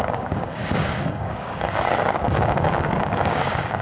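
Aerial fireworks shells bursting in rapid succession, a dense, continuous run of booms and cracks that eases slightly about a second in and builds again.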